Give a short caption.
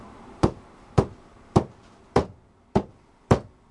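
Hand, fingertip and fist strikes on a leather pillow makiwara resting on a wooden desk.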